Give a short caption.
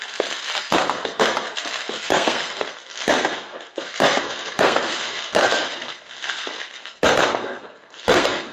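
Fireworks display.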